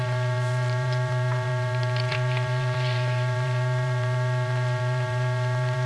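Steady low electrical hum with a few faint scattered clicks: the background noise of an old film's soundtrack.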